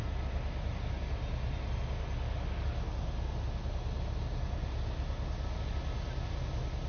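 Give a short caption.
Helicopter in flight heard from inside the cabin: a steady, loud low rumble of rotor and engine with a faint steady whine above it.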